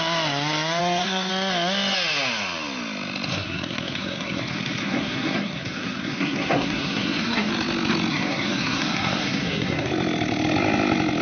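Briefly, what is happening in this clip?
Tractor engine running steadily as the tractor drives.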